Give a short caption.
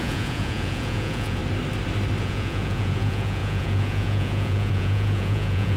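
Car driving on a highway, heard from inside the cabin: a steady low engine and road drone.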